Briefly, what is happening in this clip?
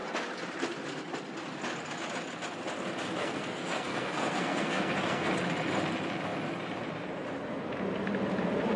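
San Francisco cable car rolling along its street rails, a steady rumble and clatter that grows louder as the car comes close.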